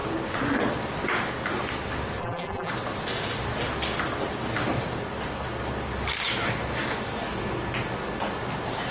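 Laptop keyboard typing: scattered faint key clicks and taps, with two sharper clicks about half a second in and a brief louder rustle about two-thirds of the way through, over a steady low room hum.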